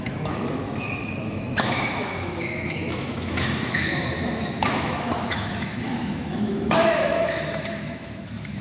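Badminton rackets striking the shuttlecock in a doubles rally: sharp hits every second or two, the loudest about three quarters of the way through, echoing in a large hall over spectators' chatter.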